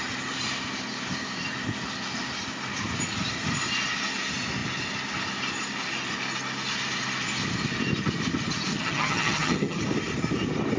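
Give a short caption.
Komatsu D41PX bulldozer at work.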